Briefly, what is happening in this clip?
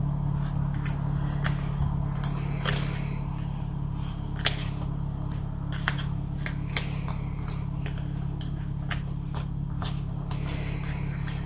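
Small scattered clicks and crinkles of paper and an adhesive backing sheet as foam dimensional dots are peeled off and pressed onto a die-cut paper piece, over a steady low hum.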